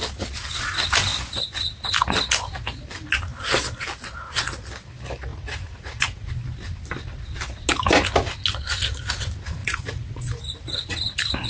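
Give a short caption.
Close-up eating of a curried chicken leg piece by hand: chewing with lip smacks, and irregular sharp crunches and snaps as the meat is bitten and pulled from the bone.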